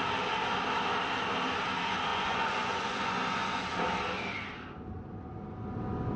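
Cabinet sandblaster's blast gun hissing steadily as abrasive strips layers of old paint off a cast-iron column radiator. The blast cuts off sharply about four seconds in, leaving a quieter, lower machine hum.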